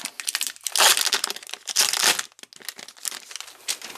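Foil wrapper of a baseball card pack crinkling as it is opened by hand, with loud crackling bursts about one and two seconds in, then softer rustling.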